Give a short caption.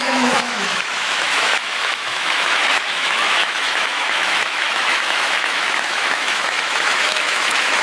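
A large audience applauding steadily.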